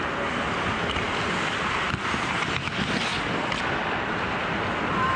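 Ice rink noise: a steady hiss of hockey skates cutting the ice, with a few faint clicks of sticks and puck in the middle.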